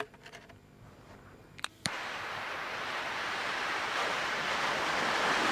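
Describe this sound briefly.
Paper-wrapped aerial firework shell being lowered into a mortar tube: rustling paper, knocks and scrapes, with a hollow tone falling in pitch as the shell slides down.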